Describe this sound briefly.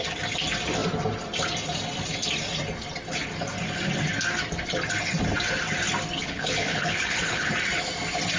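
Cold water running from a bathroom sink tap, with splashes as water is cupped onto the face to rinse after a shave.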